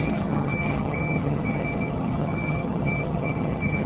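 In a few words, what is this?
vehicle squeak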